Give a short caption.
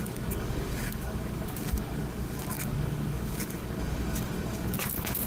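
Small scissors snipping faintly as they trim a tuft of caribou hair into shape.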